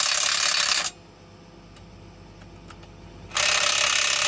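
A handheld cordless power tool runs in two bursts against a combine's axle hub: about a second at the start, then about two seconds more from around three and a half seconds in, with a few faint ticks in the pause between.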